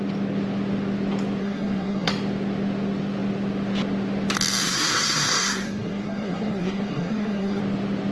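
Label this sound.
chop saw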